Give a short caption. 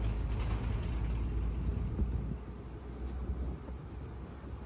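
Safari tour truck driving along a rough track: a steady low engine rumble with scattered knocks and rattles from the vehicle.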